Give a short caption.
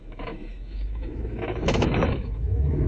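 Jeep Wrangler Unlimited Rubicon crawling at walking pace over a rutted snowy trail, heard from inside the cab: a low engine rumble with knocks and rattles as the suspension and body jolt over the ruts.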